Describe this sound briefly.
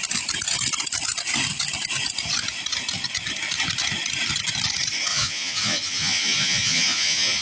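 DFS Nightly Night ground fountain firework burning with a steady, loud hiss of spraying sparks.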